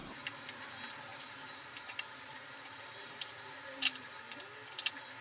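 A few sharp, light clicks and taps from hands working over ceramic plates with raw chicken breast fillets, the loudest about three and a half seconds in and a quick double click about four and a half seconds in.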